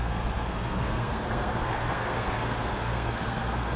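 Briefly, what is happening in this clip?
Steady low rumble of city traffic, with a constant low hum underneath.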